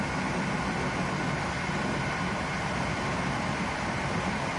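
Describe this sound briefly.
Steady running noise of a passenger train at speed, heard from inside its last coach: an even rumble of wheels on rail with a few faint steady tones above it and no distinct rail-joint clicks.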